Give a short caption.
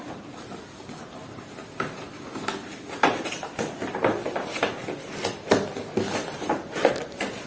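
Cardboard toy box being handled and picked open by hand.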